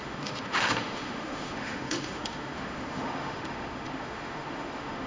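Light handling noises of a circuit board and soldering tools on a tray: a short scrape about a second in, a sharp click about two seconds in, and a few faint ticks over a steady low hiss.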